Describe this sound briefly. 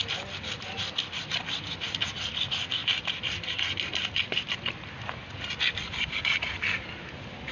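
Knife blade scraping the scales off a large freshwater fish, in rapid repeated strokes.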